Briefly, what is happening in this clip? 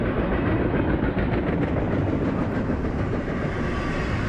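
Double-stack intermodal well cars of a freight train rolling past: a steady rumble of steel wheels on rail with faint clicks as wheels cross rail joints.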